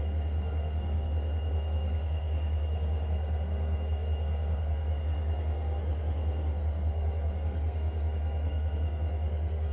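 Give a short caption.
Diesel locomotive engines idling with a deep, even rumble.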